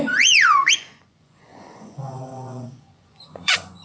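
Indian ringneck parakeet whistling: a sharp click, then a short whistle that rises and falls in pitch over about a second. A brief harsh squawk comes near the end.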